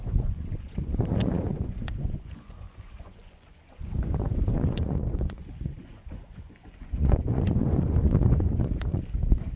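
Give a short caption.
Wind buffeting the microphone.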